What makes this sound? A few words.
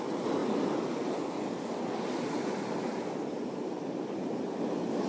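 waves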